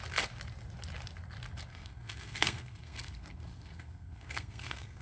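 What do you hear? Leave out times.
White plastic soil bag crinkling and tearing as it is pulled open by hand, with irregular sharp crackles of the plastic.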